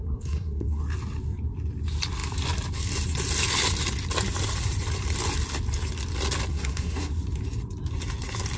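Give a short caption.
Paper fast-food wrapper rustling and crinkling as a sandwich is unwrapped and handled, with some chewing, over a steady low hum.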